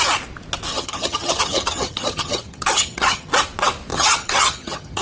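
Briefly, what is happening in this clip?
Metal spoon scraping and rubbing tomato pulp against a stainless-steel mesh strainer in quick irregular strokes.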